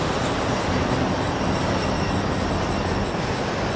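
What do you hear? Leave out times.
Dense road traffic heard as a steady, unbroken wash of noise.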